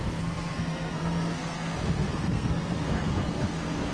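Wind buffeting the microphone over a steady low hum.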